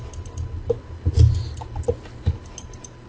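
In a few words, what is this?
computer mouse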